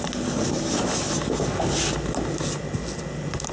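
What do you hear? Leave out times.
Handling noise from a cardboard model-kit box being moved about and set upright: scattered scratching, rustling and light knocks.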